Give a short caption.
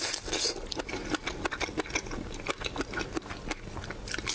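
Close-miked mouth sounds of raw shrimp topped with fish roe being bitten and chewed: dense wet crackling and many small clicks and pops, in several louder clusters as fresh bites are taken.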